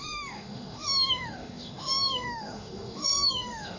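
Newborn kitten meowing four times, about once a second, each a high cry that rises and then falls away. It is the kitten's crying, which its keeper takes for hunger for milk.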